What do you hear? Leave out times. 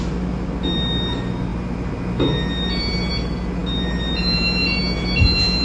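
Casablanca Metropolitain ceiling fan starting up and gathering speed, with a low steady motor hum.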